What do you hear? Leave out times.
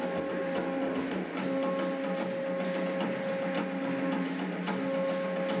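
Accompaniment to an Aztec-style dance.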